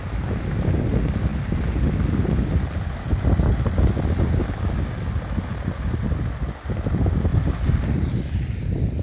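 Waterfall rushing steadily, mixed with wind buffeting the microphone. The rush thins somewhat near the end.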